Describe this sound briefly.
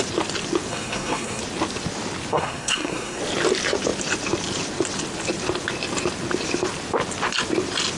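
Close-up mouth sounds of a man eating rice and spicy beef tongue by hand: chewing and biting, with many short irregular clicks.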